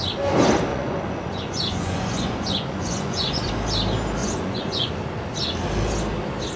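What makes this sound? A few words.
songbird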